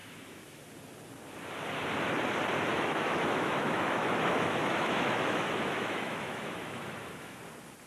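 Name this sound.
sea waves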